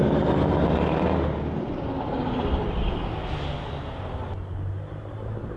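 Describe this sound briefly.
Scania R580's V8 engine on an open-pipe exhaust accelerating past and pulling away.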